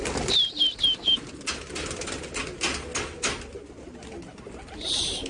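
Pigeons let out of their loft boxes, moving about and fluttering: scattered wing flaps and clicks, a quick run of four high falling chirps about half a second in, and a short rush of wing noise near the end.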